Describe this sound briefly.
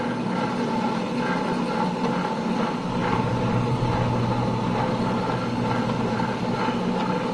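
Atlas QC54 metal lathe running under power, its carriage driven along the leadscrew through 3D-printed PLA half nuts; a steady mechanical running hum.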